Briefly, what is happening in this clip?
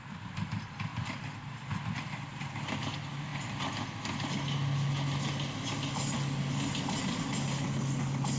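Ohmi Railway 800-series electric train passing, with rapid clicking of its wheels on the track over a steady low hum.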